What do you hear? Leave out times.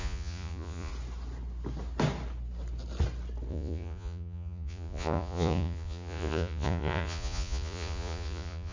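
A cardboard shipping box being opened: scattered knocks, taps and scrapes as the box and its flaps are handled.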